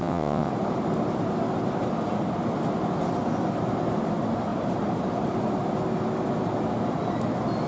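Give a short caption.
Steady running noise of electric trains at a station platform, as an orange-and-green-striped JR commuter electric multiple unit rolls slowly in on the track beside a standing electric locomotive, with a faint steady hum under it.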